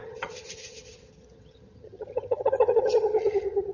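Drama score on a plucked string instrument: a single note rings out, then in the second half a fast tremolo of rapid plucks on one pitch grows louder.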